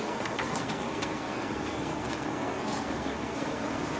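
Parked coach bus's engine idling, a steady low rumble, with scattered clicks and knocks of suitcases being handled.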